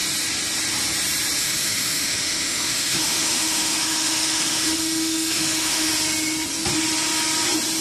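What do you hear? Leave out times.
An aluminium ladder riveting machine running: a loud, steady motor noise with a whine that comes and goes, and a couple of brief knocks.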